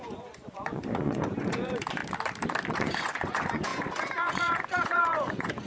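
Several people shouting and calling out at once on a football pitch, with high, drawn-out shouts near the end and sharp claps among them.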